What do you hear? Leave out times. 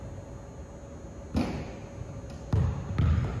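Basketball bouncing on a hardwood gym floor.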